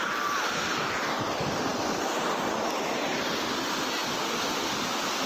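Fast-flowing canal water rushing and churning through white water, a steady rush.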